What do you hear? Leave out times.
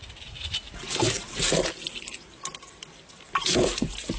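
Water splashing and gushing through a bamboo pipe in three separate bursts.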